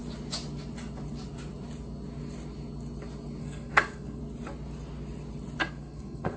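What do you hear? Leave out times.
Wooden spatula pushing and spreading crumbled cooked ground beef in a metal cake pan.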